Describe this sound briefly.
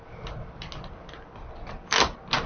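Irregular clicks, knocks and light rustling as a large white diffuser panel is handled and fixed to a light-stand arm.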